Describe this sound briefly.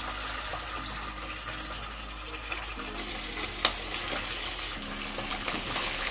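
Raw chicken pieces sizzling in hot oil with fried onions in a kadhai, the sizzle building as they go in. They are stirred with a slotted spatula, with a couple of sharp knocks of the spatula against the pan.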